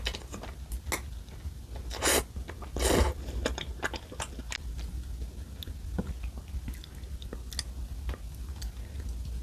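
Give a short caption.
Close-miked mouth sounds of a person eating instant ramen: noodles slurped in short, sharp bursts between wet chewing.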